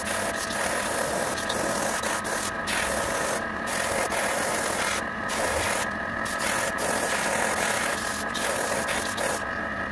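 Airbrush spraying opaque black paint onto a resin lure: a steady air hiss that breaks off several times as the trigger is let go, over the constant hum of the airbrush compressor.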